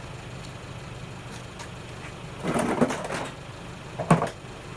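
Mercedes-Benz C300's engine idling with a steady low hum. Partway through comes a scraping, crunching noise lasting about a second, and a sharp knock follows near the end.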